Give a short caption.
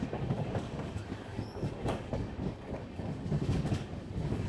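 Passenger train running along the track, heard from an open door of a coach.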